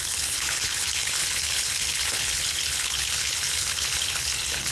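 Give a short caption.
Garlic cloves sizzling gently in oil in a frying pan.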